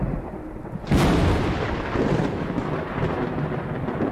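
Thunder and heavy rain: a loud rumbling noise with a sharp thunderclap about a second in, then a steady rushing downpour.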